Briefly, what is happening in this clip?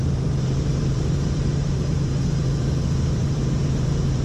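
Helicopter in flight: its rotor and engine make a loud, steady drone with a strong low hum.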